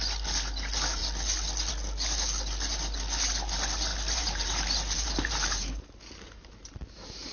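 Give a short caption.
Rotary hand whisk (egg beater) being cranked in a saucepan of thick soup: a fast, continuous rattle of the gears and beaters scraping against the metal pan bottom.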